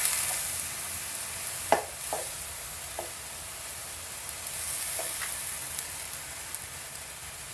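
Diced chicken breast sizzling in a nonstick frying pan with a splash of water, stirred with a spatula: a steady sizzle with a few short scrapes and taps of the spatula against the pan, the loudest about two seconds in.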